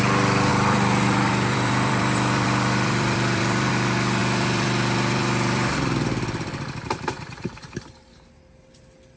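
Yardworks self-propelled gas lawnmower engine running steadily, then cut off about five and a half seconds in. It winds down with falling pitch and a few sharp pops as it stops, a backfire on shutdown.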